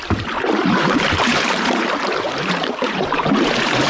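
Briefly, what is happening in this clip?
Kayak paddle strokes in still swamp water: the blades dip and pull with splashing and dripping.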